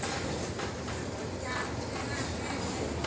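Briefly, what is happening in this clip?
Hitachi-built diesel-electric locomotive (SRT HID class) hauling a passenger train into a station, its engine and running noise growing steadily louder as it nears.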